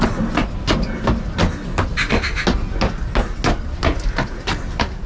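A runner's footsteps striking the path at a steady running pace, about three sharp strikes a second.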